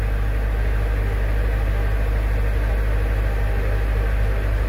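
Mercedes-Benz SL500's V8 engine idling steadily, a low even hum with no misfires or warning noises, after its repaired battery control module has been refitted.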